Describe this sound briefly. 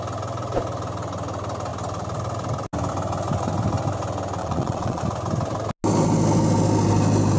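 Steady low engine drone.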